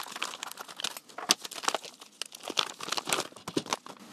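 Clear plastic bag crinkling and rustling as a filament refill roll is pulled out of it by hand, a dense run of irregular crackles.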